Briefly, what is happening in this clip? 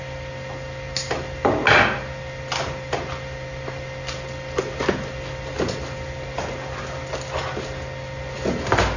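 Cardboard product box being opened by hand: tape cut or torn and flaps pulled open, with irregular rustles, scrapes and small clicks.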